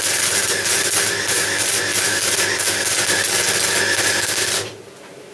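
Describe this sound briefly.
MIG welding arc on aluminium.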